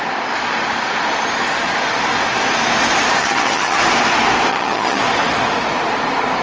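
Street traffic noise, with a van driving past close by: its noise swells to a peak about three and a half seconds in and then fades.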